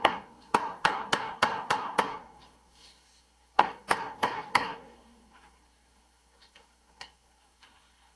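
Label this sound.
hammer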